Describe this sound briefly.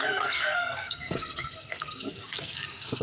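Sliced garlic and dried anchovies sizzling in hot oil in a wok, with a wooden spatula scraping and clicking against the pan as they are stirred. A few brief pitched calls sound in the background.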